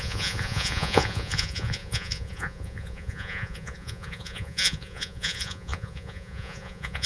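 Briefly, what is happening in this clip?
A cat crunching dry kibble in clusters of short, crisp crunches with pauses between, over a steady low hum.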